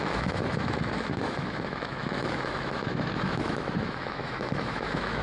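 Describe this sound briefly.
Distant New Year's fireworks going off in a dense, irregular stream of bangs and crackles.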